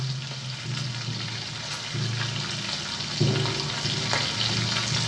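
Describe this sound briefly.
A batter-coated brass saxophone deep-frying in hot oil, its sizzle and crackle picked up close by microphones and growing louder. Under it a low drone cuts in and swells in several steps.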